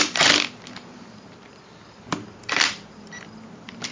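Ryobi 18V One+ impact driver hammering in short trigger bursts: two close together at the start and a third a little before three seconds in, with a few light clicks between.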